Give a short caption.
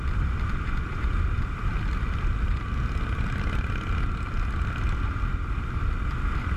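Harley-Davidson V-twin cruiser at highway speed, heard from the rider's position: heavy wind rush on the microphone over the engine's steady drone.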